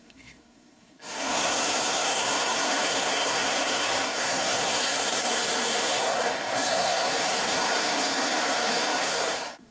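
Disc sander running while a small piece of plastic is held against the spinning disc and ground down, a steady grinding hiss. It starts abruptly about a second in, dips briefly twice, and cuts off suddenly about half a second before the end.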